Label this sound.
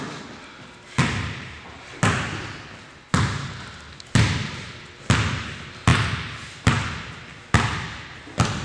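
basketball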